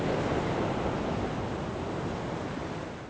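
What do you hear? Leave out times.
Ocean surf.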